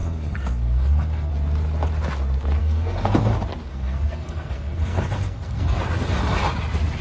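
Jeep Cherokee KL's engine running at low revs as it crawls over rocks, a steady low rumble, with tyres crunching and scraping on rock and gravel in short clicks and crackles. Some wind on the microphone.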